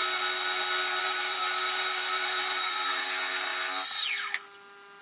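Milling machine spindle running with a steady high whine while a finishing end mill cuts a slot in mild steel. About four seconds in, the whine falls steeply in pitch as the spindle is switched off and spins down, leaving a faint hum. A short click follows near the end.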